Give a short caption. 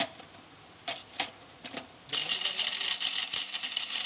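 Electric mixer grinder grinding almonds in its small dry jar. First come a few plastic clicks and knocks as the jar is fitted onto the base.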